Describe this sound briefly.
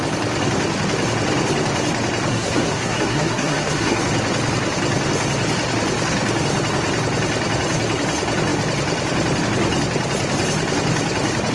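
Engine of a wheeled portable concrete mixer running steadily.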